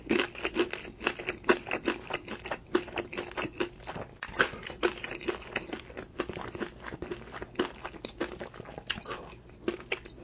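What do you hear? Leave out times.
Close-miked eating sounds: a person chewing and biting, with crunchy bites and wet mouth noises in quick succession.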